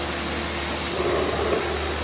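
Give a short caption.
Pressure washer running steadily, its pump humming under the hiss of the water jet spraying onto a motorcycle.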